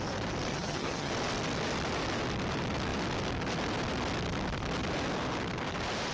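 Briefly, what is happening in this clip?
Speedboat running under way at speed, loud and steady, with heavy wind rushing over the microphone in the open cockpit.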